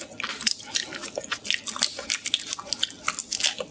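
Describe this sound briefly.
Close-miked chewing of salt-grilled shrimp dipped in butter sauce: a dense run of small wet clicks and crunches, a quieter gap.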